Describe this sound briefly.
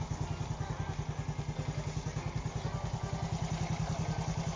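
Yamaha Jupiter Z1's four-stroke single-cylinder engine idling with an even, steady pulse, getting slightly louder. It is being warmed up briefly so the freshly changed oil circulates through the engine.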